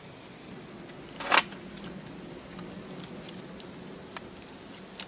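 Wood cooking fire crackling, with scattered sharp pops and one louder pop about one and a half seconds in.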